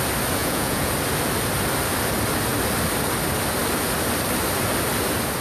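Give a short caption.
Floodwater pouring through open dam spillway gates: a loud, steady rushing of water.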